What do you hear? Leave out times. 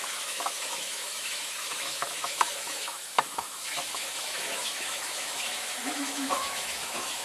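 Dishes and utensils clattering in a kitchen sink.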